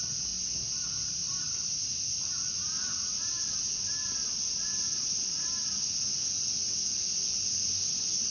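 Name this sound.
crow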